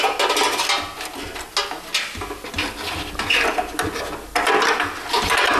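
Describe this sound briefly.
Irregular clattering, scraping and clicking of metal parts being worked inside an Attwood RV furnace's sheet-metal case as a bracket is pried out.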